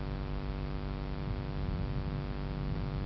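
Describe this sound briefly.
Steady electrical hum made of many steady tones.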